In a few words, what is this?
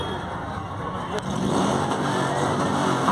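car engine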